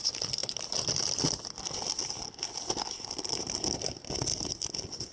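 Protective sleeve rustling and crinkling in the hands as a 45 rpm record in its cover is slid back into it, with many small irregular handling clicks.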